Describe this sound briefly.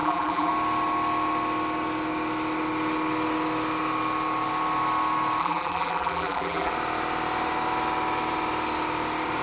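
A 29-gallon piston air compressor running steadily, with a fast, even pulsing under a steady hum. It comes on just before this point, as when it cycles to refill its tank.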